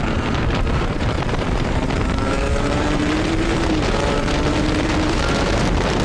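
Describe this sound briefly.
Kawasaki Ninja 150RR's two-stroke single-cylinder engine pulling while riding, its pitch climbing several times, under a steady rush of wind on the microphone.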